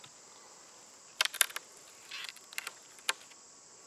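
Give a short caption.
A hatchet chopping through a thumb-thick green sapling.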